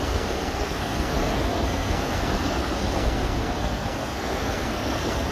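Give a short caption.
Sea surf breaking and churning against rocks in a rocky cove: a steady rushing wash of waves.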